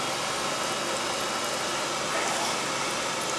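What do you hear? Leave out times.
Cooking oil sizzling steadily around a Twinkie deep-frying on a skewer, the oil running too hot and smoking, over a steady mechanical hum.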